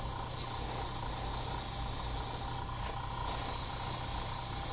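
Airbrush spraying paint in a steady hiss, easing off for a moment a little under three seconds in and then spraying again, over a low hum.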